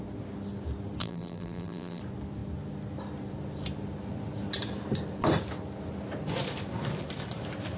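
Small metal parts being handled on a workbench: a few scattered clicks, then three sharp metallic clinks about five seconds in, the last the loudest, followed by a couple of seconds of lighter rattling, over a faint steady hum.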